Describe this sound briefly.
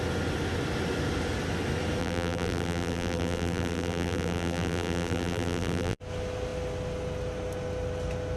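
Concrete pump truck running while pumping: its engine and hydraulics make a steady mechanical noise with a constant whine.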